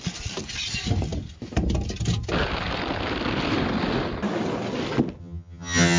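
Packing being torn off: styrofoam packing blocks crunching and breaking, with plastic wrap rustling. The crackle is dense and noisy, loudest through the middle, with another burst near the end.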